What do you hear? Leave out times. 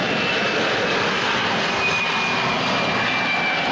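Boeing C-17 Globemaster III's four turbofan engines at takeoff power as the transport climbs away: loud, steady jet noise with a faint whine that slowly falls in pitch.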